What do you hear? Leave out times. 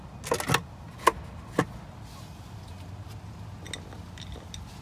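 A scatter of sharp clicks and light knocks from hands handling the plastic drive housing of a Pentair IntelliFlo variable-speed pool pump.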